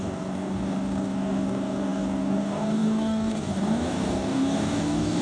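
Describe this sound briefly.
1974 Nissan Skyline drag car's engine.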